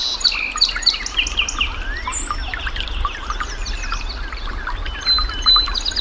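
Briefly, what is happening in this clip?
Recorded birdsong: several birds chirping, trilling and whistling.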